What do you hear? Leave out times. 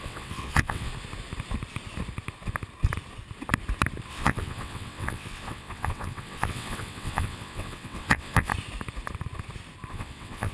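A windsurf board sailing over choppy water: a steady rush of wind and water with frequent, irregular knocks as the board slaps the chop.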